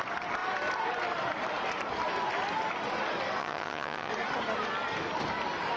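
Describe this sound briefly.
Crowd of spectators cheering and chattering, many voices at once with no single speaker standing out.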